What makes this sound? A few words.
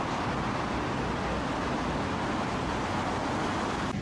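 traffic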